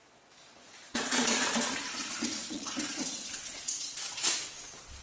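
Water rushing, starting suddenly about half a second in and slowly dying away.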